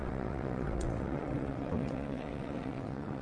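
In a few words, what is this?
traffic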